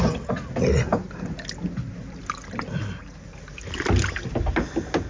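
Hands working through freshly caught sierra mackerel in a tub of water: splashing and wet fish shifting, with one loud thump about three and a half seconds in.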